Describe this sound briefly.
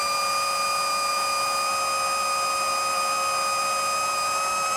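Brushless motors (Racerstar AirB 2514 1498KV) on an iFlight XL8 V3 quadcopter, spinning 7-inch HQProp 7040 propellers at steady cruise throttle, make a steady, high-pitched whine.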